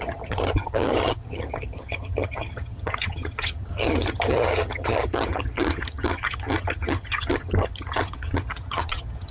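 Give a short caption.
Close-miked eating of milk-soaked fried dough sticks (youtiao): wet biting and chewing with small crunches, and several longer slurps as pieces are sucked in.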